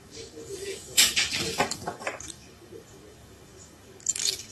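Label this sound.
LEGO pieces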